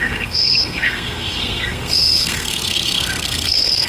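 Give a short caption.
Birds calling.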